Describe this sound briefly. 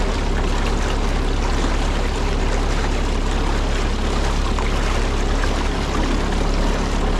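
Water rushing and pouring through a canal lock, with a narrowboat's engine running steadily underneath as a low hum.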